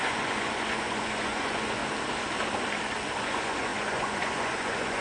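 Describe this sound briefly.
Steady, even rush of sea water washing gently along the shore, with no rhythm of separate waves.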